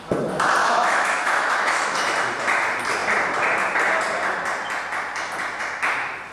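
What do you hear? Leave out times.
Table tennis ball clicking sharply off bats and the table in a rally.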